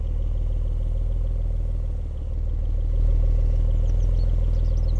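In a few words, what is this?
car engine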